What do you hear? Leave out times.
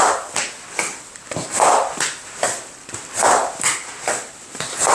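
A golf swing-trainer rope is swung over and over, swishing through the air and slapping against the golfer's back at the top of each swing, which is the cue to swing through.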